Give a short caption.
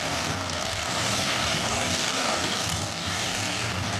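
Demolition derby cars' engines running and revving together, a steady loud engine din with no single crash standing out.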